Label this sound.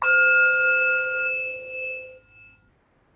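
bell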